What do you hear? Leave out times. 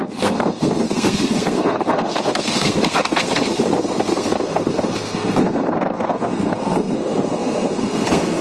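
Steady rushing noise of wind on the microphone and car tyres rolling over a packed-snow road, from a camera held out of the window of a moving car, with a few sharp clicks.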